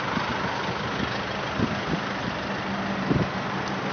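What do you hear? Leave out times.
A car's door handle and door being opened.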